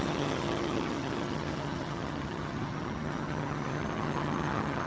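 Car driving along, a steady mix of engine and road noise, with a faint high whine coming in about halfway through.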